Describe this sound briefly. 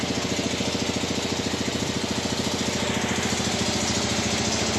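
Small wooden ferry boat's engine running steadily and loudly while the boat is underway, heard from on board.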